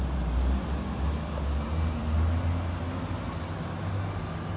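Wind buffeting the microphone: an uneven low rumble that swells and eases, with a faint hiss over it.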